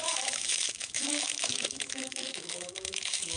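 Toy packaging crinkling and crackling as a child's hands handle it, in quick irregular crackles throughout.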